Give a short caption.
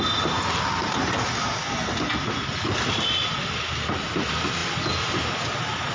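Steady low rumble of street traffic, with irregular sharp clicks and knocks from cooking at a wood-fired roti griddle.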